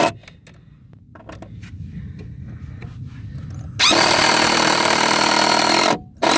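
A cordless impact driver driving long deck screws into wooden decking boards. It makes two loud, steady runs of about two seconds each; the second starts with a rising whine. A short final burst near the end seats the screw.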